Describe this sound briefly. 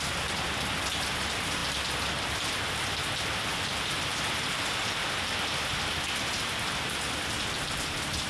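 Steady rain falling on grass, trees and a wet concrete path, an even hiss.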